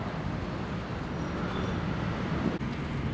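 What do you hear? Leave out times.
Outdoor ambience: a steady low rumble.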